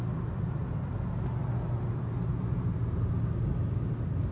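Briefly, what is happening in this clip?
Steady road and engine noise heard inside a car cruising at highway speed: a constant low drone with no breaks.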